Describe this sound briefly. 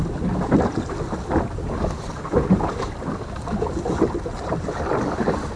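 Cloth rubbing and rustling against the microphone, an irregular run of scrapes and soft knocks with some wind noise.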